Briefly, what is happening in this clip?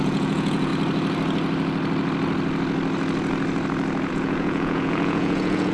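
Supermarine Spitfire's V12 piston engine and propeller running at taxi power.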